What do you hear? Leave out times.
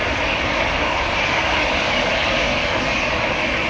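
Airbus A320-214's CFM56 turbofan engines running at low taxi power as the airliner rolls along the taxiway: a steady jet whine over a rushing roar.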